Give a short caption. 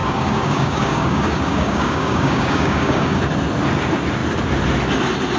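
Freight train of CSXT aggregate hopper cars rolling past close by: a steady rumble and clatter of steel wheels on the rails.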